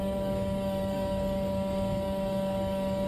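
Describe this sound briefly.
Electric pusher motor and propeller of an HK Bixler model plane whining steadily in flight, heard from its onboard camera, with air rushing past.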